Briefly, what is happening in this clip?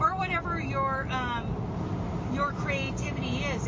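A woman talking over the steady low drone of a truck's engine and road noise, heard inside the cab while driving.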